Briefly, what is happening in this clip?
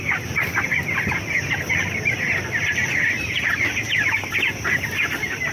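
A flock of 21-day-old broiler chicks cheeping continuously, many short high peeps overlapping into a steady chatter.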